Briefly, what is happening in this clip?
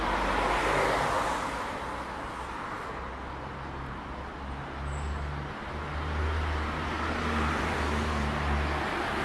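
Cars passing on a wet city street, their tyres hissing on the wet road.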